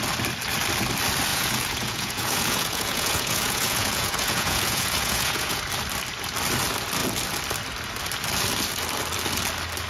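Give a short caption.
Fresh spinach leaves tipped from a crinkling plastic bag into a hot steel pot: a dense, continuous crackle of plastic and rustling leaves over sizzling from the pot.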